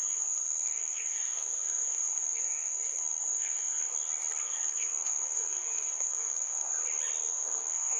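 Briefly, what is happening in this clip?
Insects droning at a single, steady high pitch without a break, with fainter irregular chirps behind.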